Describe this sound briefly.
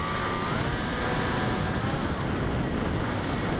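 HK Bixler 3 RC plane's electric motor and propeller whining under heavy wind rush on its onboard camera.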